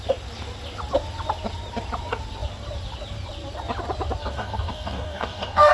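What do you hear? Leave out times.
Roosters and hens clucking softly and repeatedly while they feed, with many short sharp clicks of beaks pecking grain off the ground.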